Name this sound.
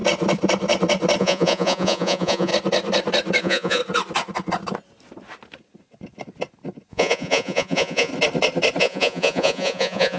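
handsaw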